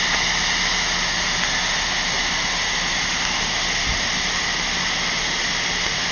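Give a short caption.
Nickel Plate Road No. 765, a 2-8-4 Berkshire steam locomotive, blowing off its excess built-up steam as a loud, steady hiss while it stands and cools down.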